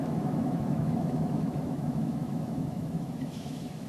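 Steady low rumble of a running vehicle, easing off a little toward the end.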